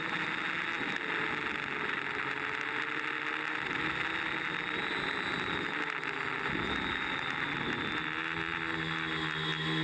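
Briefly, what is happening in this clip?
DJI Flame Wheel quadcopter's electric motors and propellers whirring steadily, heard from its onboard camera.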